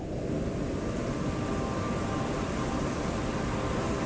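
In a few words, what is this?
waterfall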